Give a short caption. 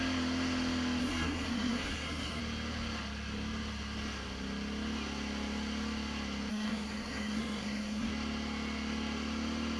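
Snorkeled ATV engine running steadily at trail-cruising speed, heard from the rider's seat.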